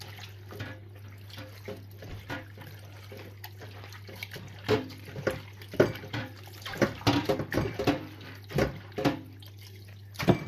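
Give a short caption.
Tap water running and splashing in a stainless steel sink as pieces of lamb tripe are rinsed in a metal colander and pot, with frequent sharp clanks and knocks of the pot and colander being handled. A steady low hum runs underneath.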